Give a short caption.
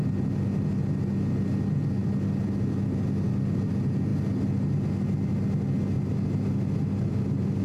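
Cabin noise of an ATR 42-600 twin turboprop in flight, heard beside the propeller: a steady, even drone with a strong low hum and a faint thin whine above it.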